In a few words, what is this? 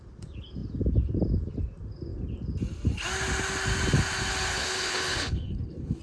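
power drill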